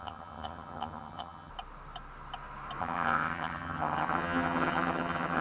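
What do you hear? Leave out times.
Car engine idling while stopped.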